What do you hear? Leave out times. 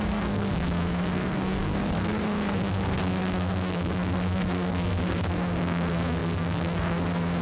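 Small multirotor drone's electric motors and propellers humming at a steady pitch over a rush of noise.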